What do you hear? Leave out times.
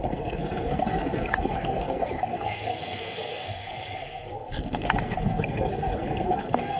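Scuba diver breathing through a regulator underwater.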